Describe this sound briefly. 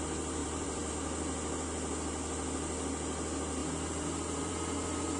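Kubota DC68G combine harvester's diesel engine running steadily while its unloading auger pours threshed paddy into a trailer.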